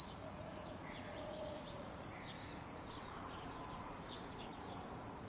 Morning sounds on the road to Goynuk Canyon.
Recorded with Zoom H2n